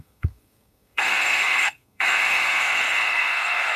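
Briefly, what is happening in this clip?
Two soft clicks.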